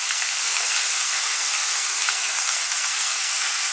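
Parboiled broccoli florets sizzling in hot oil in a steel kadai: a steady hiss with fine crackling.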